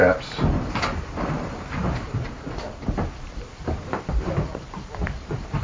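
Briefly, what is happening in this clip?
Footsteps and shifting feet on loose old wooden floorboards and debris, a run of scattered knocks, clacks and creaks of dry wood.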